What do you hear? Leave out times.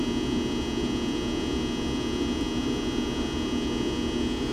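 Steady background hum and hiss with no distinct events: room tone carrying an electrical hum.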